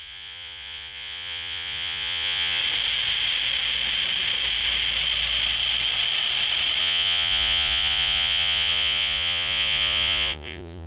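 Graco TrueCoat 360 electric airless paint sprayer's pump running steadily with the prime valve open and the trigger held, pushing the air out of the system while it primes. It grows louder over the first few seconds and cuts off sharply near the end.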